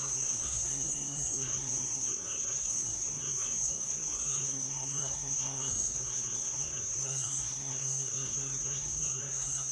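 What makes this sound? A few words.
insects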